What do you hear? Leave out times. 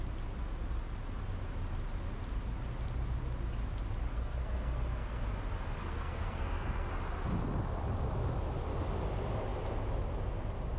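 Steady heavy rain falling, with a low rumble of traffic underneath.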